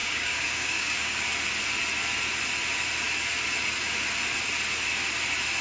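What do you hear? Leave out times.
Vertical band sawmill running steadily, its blade sawing lengthwise through a large log as the log is fed past it, with a steady hiss over the machine's drone.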